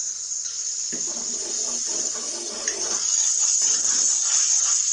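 Spiced onion-tomato masala sizzling steadily in hot ghee in an aluminium karahi, stirred with a metal ladle.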